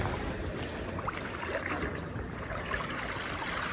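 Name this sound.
sea water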